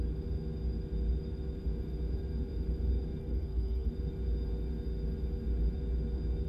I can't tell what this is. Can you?
Soundscapes > Indoors
Women’s Bathroom in SAC Basement
Loud as hell bathroom in the basement of one of the buildings on my campus. There was also a freaky crack in the wall. Works best if you turn it up.
bathroom, drone